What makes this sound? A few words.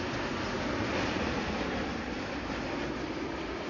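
jet airliner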